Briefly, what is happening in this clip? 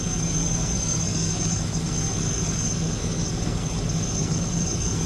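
Helicopter in flight heard from inside the cabin: a steady, loud rotor and engine drone with a thin high whine that comes and goes.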